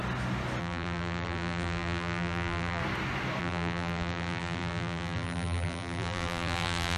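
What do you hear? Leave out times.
Road traffic: a motor vehicle's engine humming steadily.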